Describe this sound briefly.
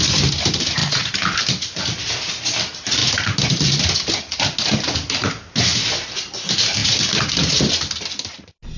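Small long-haired dog running laps on a wooden floor: a rapid, uneven clatter of claws and paws, with short whimpers now and then.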